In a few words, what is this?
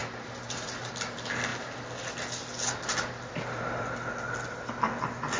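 wrapping paper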